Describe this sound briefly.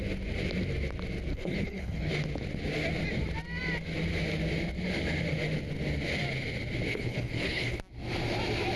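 Speedboat engine running steadily under power, with water rushing past the hull.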